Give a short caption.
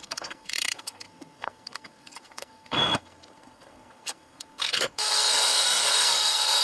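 A few scattered clicks and knocks.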